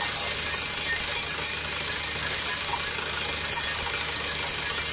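Truck-mounted DTH water well drilling rig running: a steady low engine drone under a continuous loud rush of noise, with no pauses.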